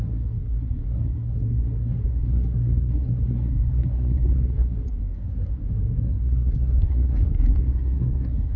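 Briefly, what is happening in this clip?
Car engine and road noise heard from inside the moving car's cabin, a steady low hum. The engine note falls and climbs back up a few times.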